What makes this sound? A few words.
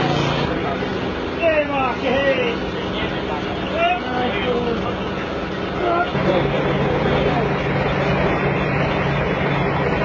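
engine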